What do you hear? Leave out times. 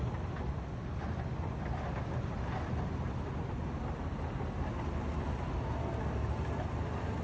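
Heavy earthmoving machinery's diesel engine running steadily under load.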